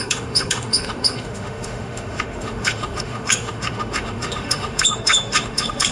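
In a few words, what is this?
carburetor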